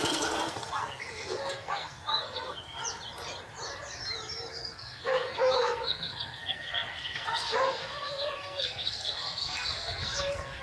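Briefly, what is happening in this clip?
Many short, high bird chirps and calls with wing flapping and fluttering.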